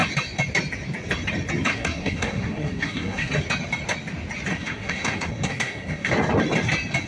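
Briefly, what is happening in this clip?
Freight train of covered hopper cars rolling past, steel wheels clicking and clacking over the rail joints over a continuous rumble.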